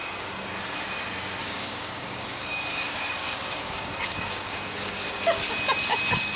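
Small dogs at play giving a few short, high-pitched yips near the end, over steady background noise.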